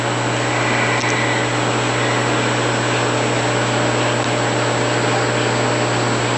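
Steady hiss and low hum of a reef aquarium's running equipment, its pumps and circulating water, with a faint click just after the start and another about four seconds in.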